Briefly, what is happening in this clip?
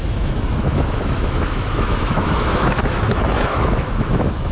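Heavy wind rush buffeting the microphone on a moving motorbike, with the rumble of the ride underneath, steady throughout.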